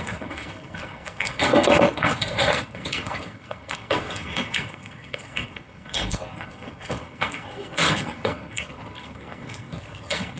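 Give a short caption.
Eating by hand from metal plates: fingers mixing rice against the plates, with scattered light clicks and rustles and mouth sounds of chewing.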